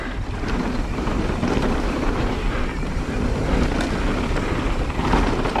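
Wind buffeting an onboard action camera's microphone as a mountain bike rolls down a dry dirt trail, with a steady low rumble from the tyres on the loose surface.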